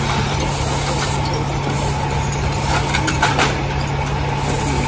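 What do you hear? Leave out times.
Fire truck's diesel engine idling with a steady low hum.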